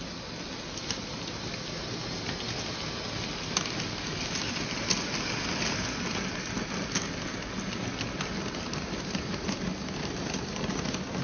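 LEGO train rolling over a Brick Tracks R104 plastic switch and curved track: a steady rattle of wheels and drive that swells as the train passes and fades as it moves off, with a few sharp clicks along the way.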